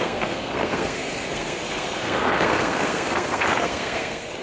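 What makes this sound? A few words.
skis on snow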